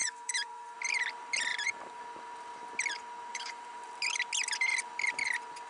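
A songbird singing: runs of short, high chirps, several a second, each sweeping down in pitch, over a faint steady hum.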